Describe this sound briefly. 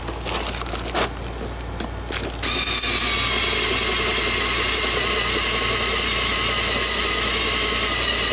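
Cordless DeWalt drill running under load as it drills out steel rivets on a seatbelt anchor bracket.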